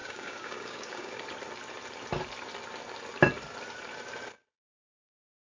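Masala gravy with paneer cubes sizzling and bubbling in a pot, a steady fine crackle with two sharp clicks about two and three and a half seconds in, the second louder. The sound cuts off abruptly about four and a half seconds in.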